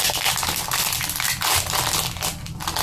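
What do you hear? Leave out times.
Clear plastic packaging crinkling and crackling as a strip of rhinestone mesh is handled and slid out of it, in irregular rustles with sharp crackles.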